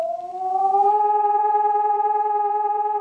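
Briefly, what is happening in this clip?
Recorded civil-defence warning siren tone from a PASS Medientechnik loudspeaker system's instant player.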